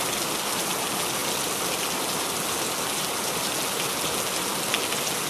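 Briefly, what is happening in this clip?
Steady rain falling, a dense even hiss with an occasional louder drop ticking.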